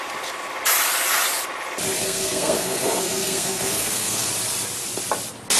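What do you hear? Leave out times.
Compressed-air gravity-feed spray gun hissing steadily as it atomizes red oxide primer.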